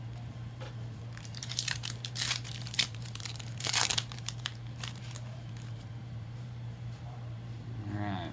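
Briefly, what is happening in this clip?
Hockey card pack wrappers crinkling and tearing as packs are opened and handled, in several short bursts, over a steady low hum.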